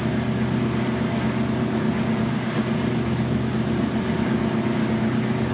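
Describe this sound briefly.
Austal 40 catamaran fast ferry's diesel engines running at cruising speed of about 30 knots: a loud, steady drone with a few level humming tones over a rush of noise.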